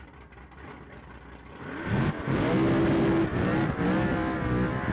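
Farmtruck, a modified late-1960s Chevrolet C10 pickup, doing a burnout on the drag strip: the engine rumbles at first, then revs up hard about two seconds in and holds high and loud while the rear tyres spin in smoke.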